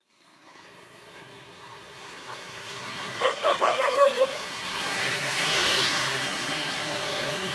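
Street traffic with a motorbike engine running and passing, fading in from silence and growing louder. About three seconds in, a dog barks a few times in quick succession.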